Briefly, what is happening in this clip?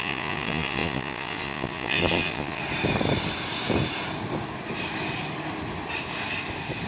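A long freight train of autoracks and boxcars rolling slowly past, giving a steady rumble of steel wheels on rail with thin high-pitched wheel squeal and scattered knocks.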